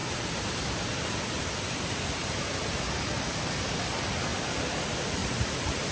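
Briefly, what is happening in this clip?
Hot tub water jets churning the water, a steady, even rush.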